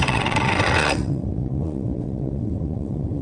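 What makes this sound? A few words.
makeup brush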